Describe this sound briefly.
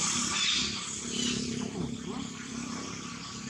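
Birds chirping.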